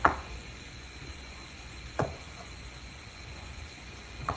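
A kitchen knife slicing through soft cooked pork and knocking on a wooden cutting board, three times about two seconds apart; the first knock is the loudest.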